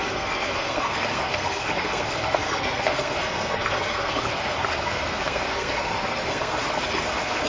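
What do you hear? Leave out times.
Shallow forest stream running steadily, a faint, even trickle of water with no breaks.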